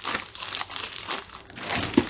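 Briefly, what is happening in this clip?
Plastic snack packets and wrappers crinkling in irregular bursts as they are handled and shifted inside a kitchen drawer.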